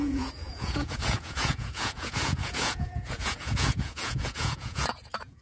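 Peeled raw green banana being grated on a hand-held stainless-steel flat grater into a steel bowl: quick, repeated scraping strokes that die away shortly before the end.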